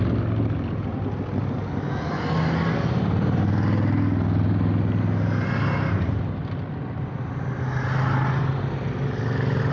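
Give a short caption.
A procession of motorcycles, cruisers and sports bikes, riding past one after another, each engine swelling as it comes close and fading away.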